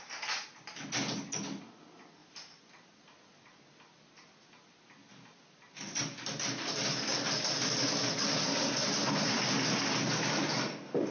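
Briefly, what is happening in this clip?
A K'Nex binary calculating machine's plastic mechanism clicking and clacking in irregular bursts as bits are set.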